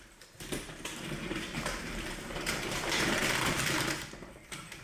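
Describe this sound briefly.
3D-printed mecanum wheels with free-spinning rollers rolling across a wooden parquet floor as the base is pushed by hand.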